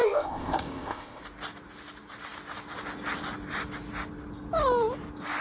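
Orange tabby domestic cat meowing twice, about five seconds apart, each meow short and falling in pitch.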